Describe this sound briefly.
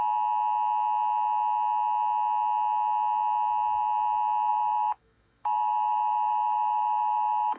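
Emergency Alert System two-tone attention signal (853 Hz and 960 Hz sounded together), loud and steady, opening a National Periodic Test alert.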